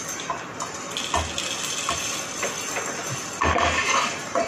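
Roasted whole spice seeds (fenugreek, cumin and fennel) tipped and scraped with a spatula from a frying pan into a steel mixer-grinder jar. Faint, scattered ticks of seeds dropping, with a short cluster of louder clicks and scrapes a little before the end.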